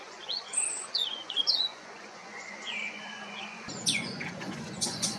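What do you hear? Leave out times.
Wild birdsong: several birds chirping and singing, with many short high calls, some sliding in pitch, and quick rapid trills.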